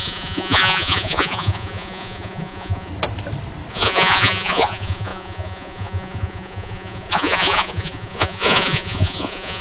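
A hooked fish splashing in the water beside the boat as it is grabbed by hand and landed, in several separate bursts of splashing.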